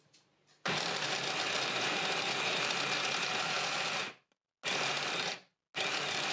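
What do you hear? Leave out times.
Braun hand blender's mini chopper attachment mincing cold raw chicken into paste.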